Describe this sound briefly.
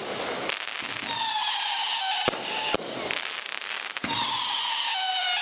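A 500-gram, 29-shot consumer firework cake (Doremi DNF5107 Beguiler) firing shot after shot.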